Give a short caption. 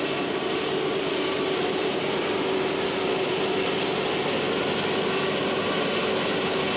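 Diesel locomotives of an approaching Norfolk Southern freight train: a steady engine drone with a held tone, growing gradually louder as the train nears.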